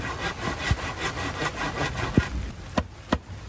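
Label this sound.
bamboo cutting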